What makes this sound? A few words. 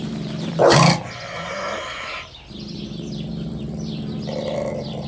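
wolf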